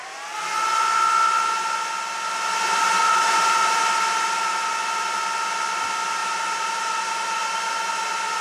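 Cooling fans of a Citrix Access Gateway AG-2010 1U rack server, three dual-rotor fan units, spinning up at power-on. Their whine rises in pitch over the first second, then holds as a loud, steady, high-pitched whine with a rush of air: the fans running at full speed before the fan power management slows them.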